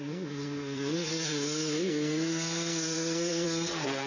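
Dirt bike engine running, with three short throttle blips in the first two seconds, then holding a steady pitch.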